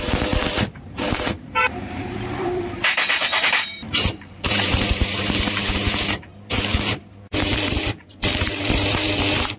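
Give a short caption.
Stick arc welding on steel, the arc crackling and sputtering in short runs broken by pauses.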